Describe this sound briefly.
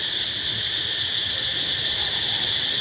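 Steady high-pitched drone of forest insects chirring without a break, an unchanging background chorus.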